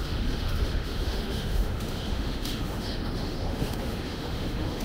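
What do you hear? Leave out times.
Outdoor city-park ambience: small birds chirping in quick, repeated short notes over a steady low rumble of distant city traffic.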